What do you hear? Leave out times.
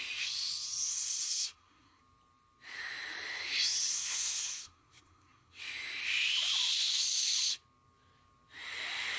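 Air forced hard through the teeth with no call, four long hisses that each rise in pitch as the tongue curls up from the buzz position toward the tighter train position, raising the air pressure.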